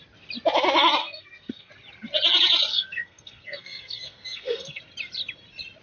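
Two short animal calls with a wavering pitch, one about half a second in and a louder one about two and a half seconds in, with faint high chirps between them.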